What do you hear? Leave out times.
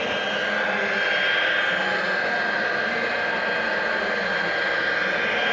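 Hydraulic pump of a 1:14 scale RC Komatsu PC800 excavator whining steadily as the boom and arm dig, the whine swelling a couple of times under load.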